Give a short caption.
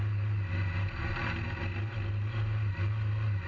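BMW GS adventure motorcycle's engine running steadily under way on a dirt track, heard from the bike itself with road and wind noise over it.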